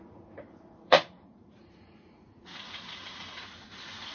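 Hard plastic clicks from handling a small cordless drill and its plastic accessory case, with one sharp, loud knock about a second in. Near the end comes about two seconds of steady hiss-like noise.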